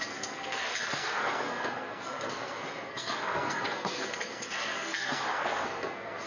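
Automatic PVC blister thermoforming machine running: metal knocks and clicks over a steady rushing noise, swelling in a repeating cycle about every two seconds.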